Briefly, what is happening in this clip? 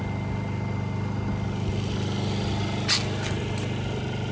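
A motor running steadily with a low, even hum.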